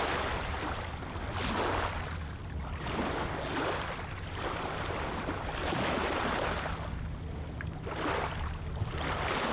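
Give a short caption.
Small lake wavelets lapping onto a sandy, pebbly shoreline.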